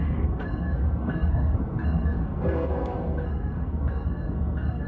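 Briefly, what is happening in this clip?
Diesel locomotive sound of a model train.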